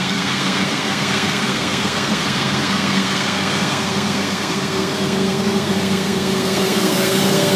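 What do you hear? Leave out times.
Diesel engines of a John Deere tractor and a forage harvester running steadily during whole-crop silage harvesting, growing slowly louder as the machines come closer.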